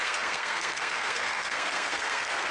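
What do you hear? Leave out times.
A studio audience and panel applauding, a steady dense clapping that holds at an even level throughout.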